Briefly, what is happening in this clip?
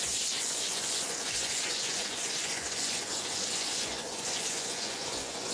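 Chocolate burning violently in molten potassium chlorate: a loud, steady rushing hiss of flame with faint irregular crackles, as the chlorate rapidly oxidizes the sugar and fat.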